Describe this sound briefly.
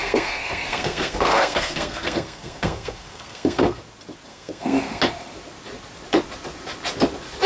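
Thin, flimsy shower stall wall panels being handled and fitted together: irregular knocks, clicks and flexing rattles as the panels bump each other and the frame.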